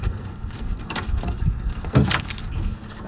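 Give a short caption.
Steady low rumble of wind and water around a small fishing boat, with a faint steady hum.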